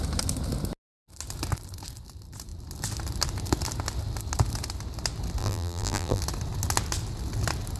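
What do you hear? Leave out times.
Wooden pallets and pine brush burning in an open fire, crackling with many sharp pops.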